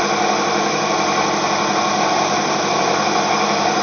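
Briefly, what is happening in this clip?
Vevor 1x30 belt grinder grinding a piece of steel: the abrasive belt hisses against the metal over the steady hum of the running machine.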